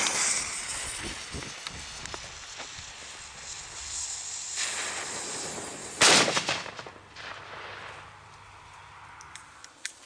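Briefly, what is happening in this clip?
Jorge FP3 12 mm flash banger.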